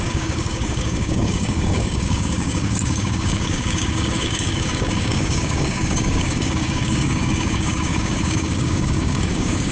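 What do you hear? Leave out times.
Motorcycle engines running steadily at low road speed, with motorcycles riding together through street traffic.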